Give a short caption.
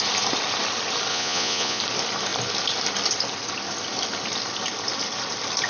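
Chicken liver masala sizzling in hot oil in a wok.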